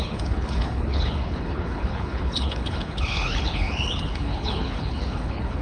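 Birds chirping: short high chirps repeating about once a second, with a longer warbling call about three seconds in, over a low steady rumble.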